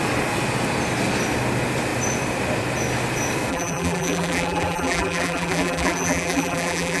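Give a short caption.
Hydraulic oil press pressing black sesame oil, its machinery running with a steady, loud mechanical noise.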